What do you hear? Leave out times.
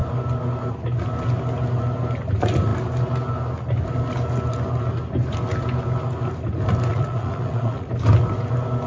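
Electrolux LAC17 top-loading washing machine agitating a load of jeans with its impeller: a steady low motor hum under irregular sloshing and splashing of water and clothes churning in the drum.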